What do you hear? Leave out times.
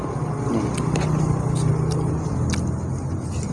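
Steady low hum of an engine running, like passing street traffic.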